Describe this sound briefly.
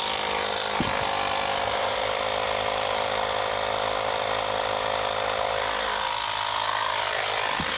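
Small 12-volt Slime portable air compressor running steadily while inflating a freshly mounted rear motorcycle tire whose bead will not seal.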